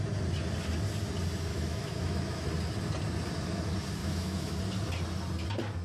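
Steady roar of a high-pressure gas wok burner under a steel wok, with a metal spatula scraping and tossing rice in the wok. A single sharp clang of metal on the wok comes near the end.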